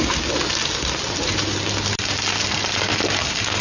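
Pan-fried dumplings sizzling quietly in a little oil in a nonstick pan, a light patter of scattered crackles.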